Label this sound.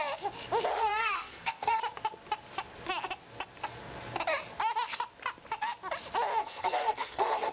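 baby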